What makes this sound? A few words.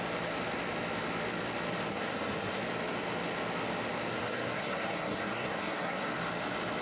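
background noise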